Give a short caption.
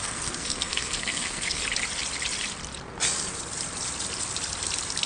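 Garden hose spray rinsing wheel cleaner off a scooter's tyre and rim: the jet hissing and splattering on the wheel and wet paving, with water dripping off.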